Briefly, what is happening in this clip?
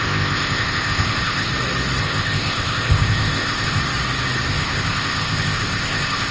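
Steady machine hum and hiss from a C.R. Onsrud 5-axis CNC router as its head moves into position above the workpiece, not yet cutting, with a few faint steady tones over the hiss.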